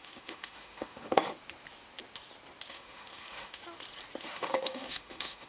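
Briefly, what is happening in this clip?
Small metal parts of an opened-up electric fuel pump clicking and clinking as they are handled and turned by hand.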